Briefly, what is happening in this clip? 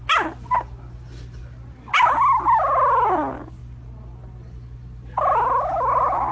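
Sleeping puppy whimpering, yipping and growling softly in its sleep.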